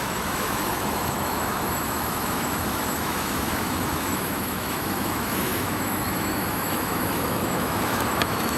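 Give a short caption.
Multirotor quadcopter's propellers and motors running in a steady whirr as it flies low.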